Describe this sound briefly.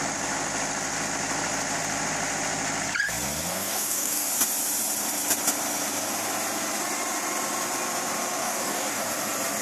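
Wood-Mizer Super Hydraulic portable bandsaw mill's engine running steadily.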